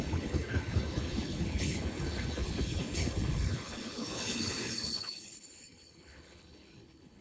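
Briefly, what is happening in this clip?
Freight train tank cars rolling past close by: a steady rumble of steel wheels on rail, with sharp clicks and patches of high wheel squeal.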